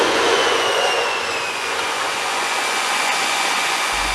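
Jet engine running in a hush house test cell: a steady, even rushing roar, with a faint whine that falls in pitch about half a second in.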